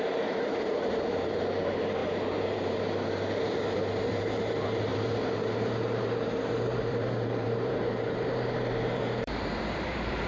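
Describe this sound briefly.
Boeing AH-64E Apache attack helicopter running on the ground.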